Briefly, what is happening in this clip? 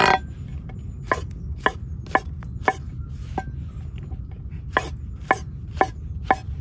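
Cleaver-style kitchen knife slicing button mushrooms on a wooden cutting board.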